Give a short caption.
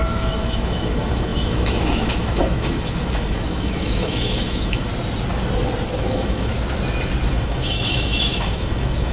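Domestic pigeons moving about a water bowl, with wings flapping and short bird calls. A continuous high, wavering twitter runs throughout over a low steady hum.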